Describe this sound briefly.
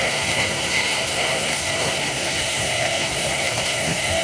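Traxxas TRX-4 RC crawler's electric motor and gear drivetrain whining steadily as it drives, the pitch wavering with speed.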